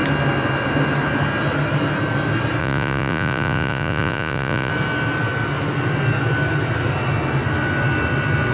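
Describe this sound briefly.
Diesel air heater running hard: a steady rushing noise of its blower and burner with a thin, steady whine.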